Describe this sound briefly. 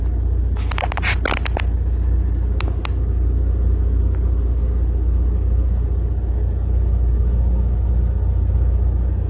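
Steady low rumble.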